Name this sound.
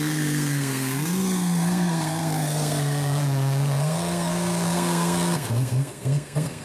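diesel truck engine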